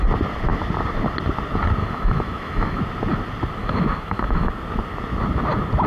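Wind buffeting the microphone in uneven gusts, with scattered light clicks and knocks.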